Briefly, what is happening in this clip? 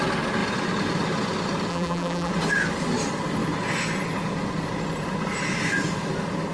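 Car engine idling steadily at about 900 rpm with the automatic gearbox in Park, heard from inside the cabin.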